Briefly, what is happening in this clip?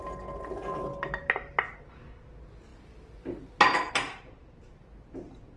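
Soaked chickpeas poured from a small container into an aluminium cooking pot.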